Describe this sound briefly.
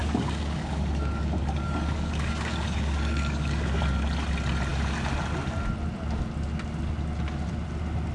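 A steady low engine rumble as the burned boat is hauled up the ramp on its trailer, with water pouring and trickling off the hull.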